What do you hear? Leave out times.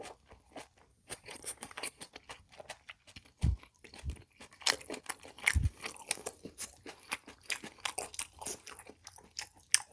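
Close-miked chewing of a mouthful of pork, kimchi and tofu from kimchi stew: wet, crunchy mouth sounds that come and go, with a few sharper clicks and knocks along the way.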